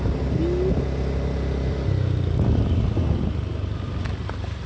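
Motorcycle engines running on the move, a steady low drone that rises in level and pitch about two seconds in as the bikes pull along.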